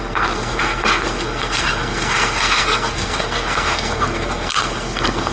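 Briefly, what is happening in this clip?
Paper inserts and a booklet being handled and leafed through: soft, intermittent rustling of paper with scattered light clicks and taps.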